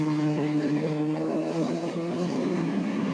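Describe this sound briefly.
Vintage single-seater racing car passing at speed.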